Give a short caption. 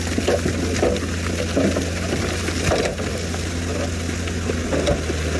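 Heavy dump truck's diesel engine running with a low steady hum under a continuous crunching and clattering of rock sliding out of its tipped bed.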